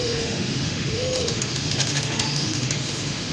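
Domestic pigeons cooing faintly: two soft rising-and-falling coos within the first second and a half, over a low steady background hum.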